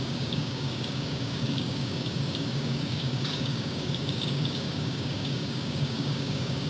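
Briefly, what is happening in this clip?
Geiger counter clicking at random intervals as it counts radiation, the faint clicks coming irregularly over a steady hiss.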